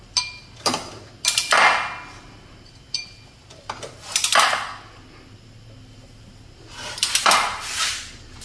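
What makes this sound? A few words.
wrench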